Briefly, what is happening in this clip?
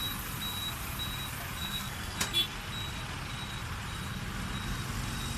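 Road noise and rumble heard from inside an open-sided three-wheeled rickshaw on the move.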